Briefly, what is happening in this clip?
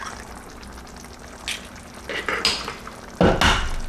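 Eggs tapped against the rim of a stainless steel pan and cracked open.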